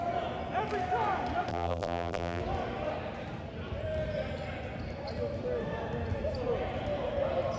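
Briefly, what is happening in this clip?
Basketball game sound in a gymnasium: a ball bouncing on the hardwood court again and again, amid indistinct shouts and chatter of players and spectators.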